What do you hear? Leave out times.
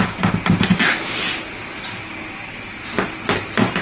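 Knife cutting a piece out of a baked cake in its baking dish.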